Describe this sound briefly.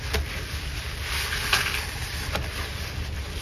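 Thick soapy foam squelching and crackling as a wet sponge is squeezed and kneaded in gloved hands, with a few sharp wet pops along the way.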